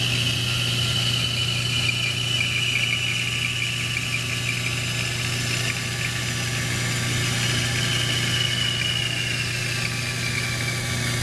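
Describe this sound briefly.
Bandsaw running and cutting through a walnut rifle stock to separate the cheekpiece.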